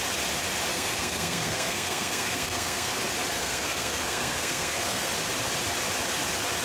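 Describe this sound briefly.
Small waterfall pouring down a rock face into a shallow pool, a steady rush of falling water.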